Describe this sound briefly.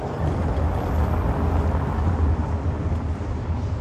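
Street ambience.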